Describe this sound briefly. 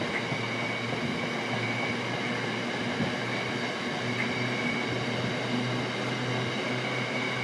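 Container wagons of an intermodal freight train rolling past, a steady rumble of wheels on rail.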